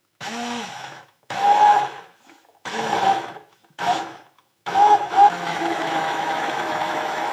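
Immersion blender blending soaked rice, almonds, walnuts and a cinnamon stick in milk in a glass bowl: switched on in four short bursts, then running steadily from about five seconds in.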